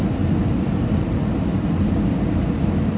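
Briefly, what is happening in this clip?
Steady cabin noise of an Airbus A320 airliner in flight, a loud even low rumble of engines and airflow heard from inside the passenger cabin, with no change in level.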